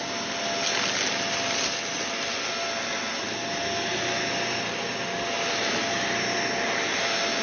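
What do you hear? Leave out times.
A few sparse clicks.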